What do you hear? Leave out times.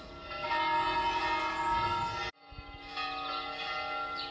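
Bells ringing, with several steady tones sounding together.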